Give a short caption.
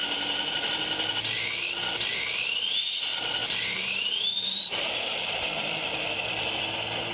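High-pitched whine of scale RC model electric drive motors and a hydraulic pump running.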